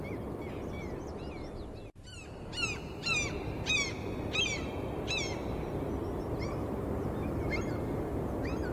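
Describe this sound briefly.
Gulls calling: bursts of several quick, high calls, each falling in pitch, with fainter calls scattered between, over a steady background rush.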